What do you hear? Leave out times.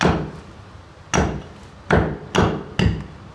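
Forged SIBIN axe chopping a stained oak blank held upright on a wooden block.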